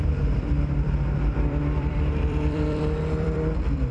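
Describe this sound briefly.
Ford Pinto race car's engine heard on board under hard acceleration.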